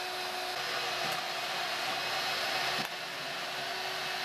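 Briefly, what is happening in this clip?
Angle grinder running with a steady whine as it grinds into an aluminum tube, the sound shifting as the disc bites.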